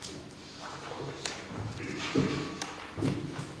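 Meeting-room background noise in a large hall: a few sharp clicks and low thumps, with faint voices in the second half.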